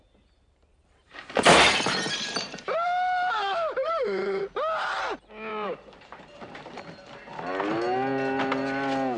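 A loud crash of something breaking about one and a half seconds in, then a cow mooing: a few short calls that bend in pitch, then one long, steady moo near the end.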